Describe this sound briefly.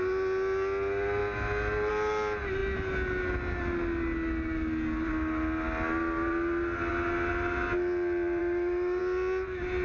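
Sport motorcycle engine at high revs, ridden on track, heard from onboard.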